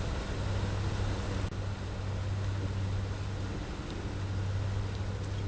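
Outboard motor running steadily at trolling speed, a constant low hum, under the rush of the boat's wake and wind.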